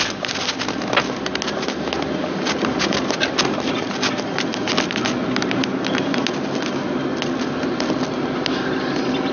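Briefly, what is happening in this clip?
Car driving, heard from inside the cabin: a steady hum of engine and road noise.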